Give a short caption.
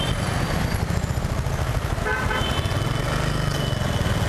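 Dense city traffic at a standstill: motorcycle and surrounding vehicle engines idling in a steady low rumble, with several short horn toots from other vehicles scattered throughout.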